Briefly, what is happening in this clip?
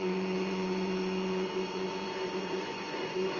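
Electric drill press running steadily with no load, its motor hum carrying a steady whine, while the chuck spins a test pin for a runout check.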